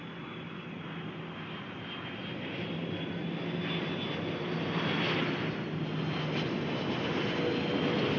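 Airbus A330-200 twin-engine jetliner landing, its jet engines running at approach power. The engine noise carries a thin high whine and grows steadily louder as the aircraft flares low over the runway.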